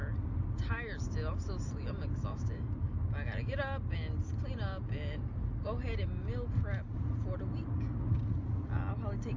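Talking inside a moving car's cabin, over the steady low rumble of road and engine noise.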